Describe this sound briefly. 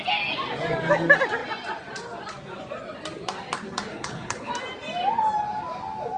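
A group of people chattering and calling out as they watch a relay race.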